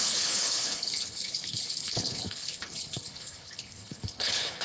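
Water spray hissing against a metal gas grill, cutting off about a second in. Then water dripping off the grill with scattered small clicks, and a short, loud burst of noise near the end.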